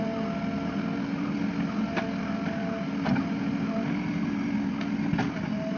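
JCB 3DX backhoe loader's diesel engine running steadily under load as the backhoe arm digs, lifts and swings, with a hydraulic whine that comes and goes. A few sharp metallic clunks from the arm and bucket, the loudest about five seconds in.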